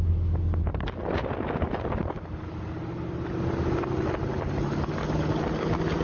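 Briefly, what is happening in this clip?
The LS V8 in a 1992 Chevy pickup, driving and accelerating.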